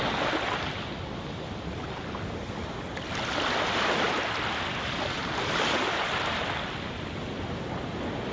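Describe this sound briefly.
Aquarium water bubbling and splashing steadily where a column of air bubbles breaks the surface, swelling and easing irregularly.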